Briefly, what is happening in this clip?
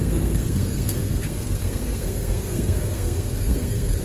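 Low engine and road rumble inside a moving city bus, the engine note shifting up and down as it drives.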